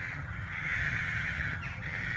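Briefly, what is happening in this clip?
Rooks cawing.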